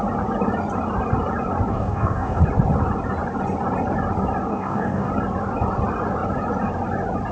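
Steady low rumble with a hum, the background noise of a workshop room, with no speech.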